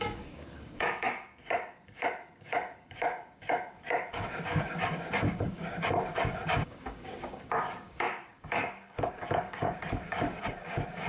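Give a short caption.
Chef's knife chopping on a wooden cutting board.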